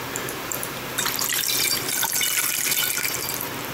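Water poured from a brass pitcher into a basin: a few faint drips, then a soft trickle and splash starting about a second in and lasting about two seconds.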